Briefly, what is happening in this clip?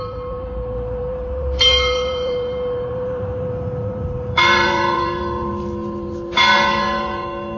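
Tower clock bells: two strokes on a higher bell.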